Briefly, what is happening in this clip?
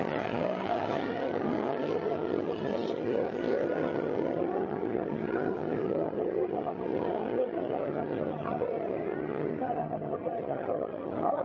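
A pack of Carcross buggies racing on dirt, their high-revving motorcycle engines overlapping and rising and falling in pitch as the drivers accelerate and change gear.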